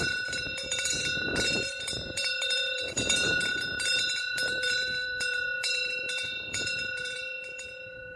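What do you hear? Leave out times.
A Korean eaves wind bell (pungyeong) rings on and on, its clapper swinging and striking again and again in the wind, so that a few steady bell tones hang throughout.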